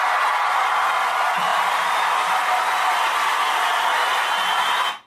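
Steady, loud hissing noise that lasts about five seconds and cuts off suddenly.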